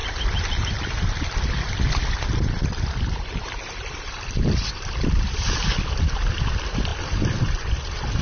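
A crowd of pangas catfish and tilapia splashing and churning the water at the pond surface as they feed, in irregular swells with a few sharper splashes.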